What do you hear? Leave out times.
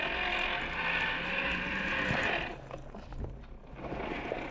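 Small MN78 RC crawler driving, its electric motor and gears whirring over a steady low hum.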